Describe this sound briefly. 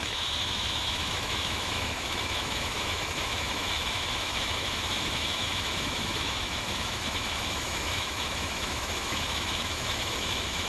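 Loud, steady rush of freefall wind buffeting a skydiver's helmet-camera microphone, with a deep rumble under a constant hiss.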